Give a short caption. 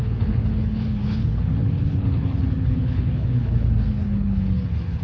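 Double-decker bus running, heard from inside on the upper deck: a heavy low rumble with a drivetrain whine that rises in pitch as the bus pulls away and falls as it slows, several times over, and scattered short rattles.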